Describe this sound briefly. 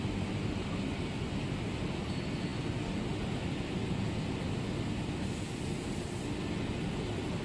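Steady machine noise of a single-core PVC cable extrusion line running: a constant even rush with a faint high whine.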